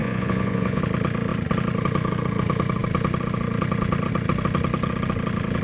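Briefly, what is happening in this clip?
49cc two-stroke pocket bike engine idling steadily, its pitch wavering slightly.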